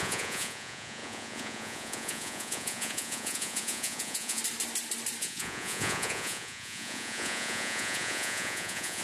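Double-wire chain link fence machine running as it weaves mesh: a fast, even clatter over a steady motor hum. The sound swells briefly twice, near the start and about five and a half seconds in.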